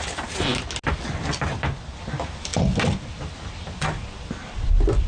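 Things being handled and set down: a scatter of light knocks and rustles, with heavier thumps about three seconds in and again near the end.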